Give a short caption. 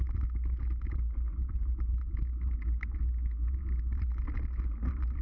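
Mountain bike riding on a dirt forest trail, heard close up: a steady low rumble of wind and tyre noise, with many small rattles and knocks throughout.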